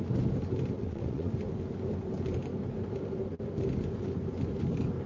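Steady road and engine noise heard inside the cab of a vehicle driving at highway speed.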